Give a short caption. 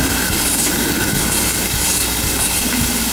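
Dry-erase marker squeaking and scraping across a whiteboard in short strokes as words are written, over a steady background hiss.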